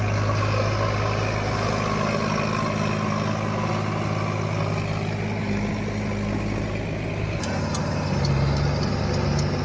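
Tractor diesel engines running steadily under load while pulling rotary tillers. About two-thirds through the sound changes abruptly to a different engine note with a faint, rapid, regular ticking.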